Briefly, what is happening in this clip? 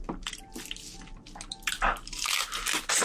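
Close-miked eating of soy-marinated raw crab (ganjang gejang): wet sucking and slurping of the meat from the shell, with crunching of thin shell and smacking chews.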